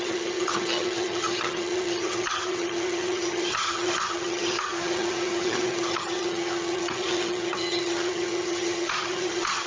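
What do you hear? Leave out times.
Kitchen knife slicing garlic cloves on a plastic cutting board.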